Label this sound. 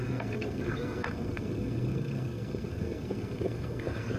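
ambience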